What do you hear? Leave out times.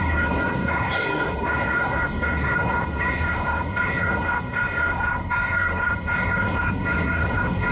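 Railway level-crossing warning bell ringing in an even, repeating rhythm while the crossing is closed for an approaching train.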